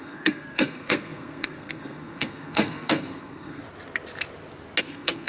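Hammer blows on a steel punch held against an excavator final drive bearing, driving the bearing off its seat. About ten sharp metal-on-metal strikes come in short runs of two or three, some with a brief ring.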